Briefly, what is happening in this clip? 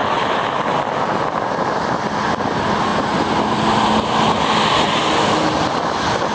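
Distant ShinMaywa US-2 flying boat in flight, its four Rolls-Royce AE2100J turboprops giving a steady drone.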